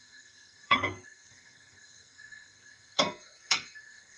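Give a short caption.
Three sharp clanks of a metal wok knocking on the gas-stove grate.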